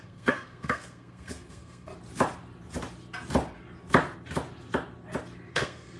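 Kitchen knife rough-chopping diced onion on a wooden cutting board: sharp knocks of the blade on the board, about two a second and unevenly spaced.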